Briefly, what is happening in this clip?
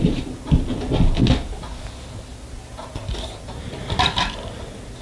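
Small objects handled on a tabletop while nail-art supplies are worked with.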